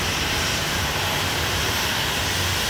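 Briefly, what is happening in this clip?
Boeing 737 jet engines running: a steady whine over a low rumble.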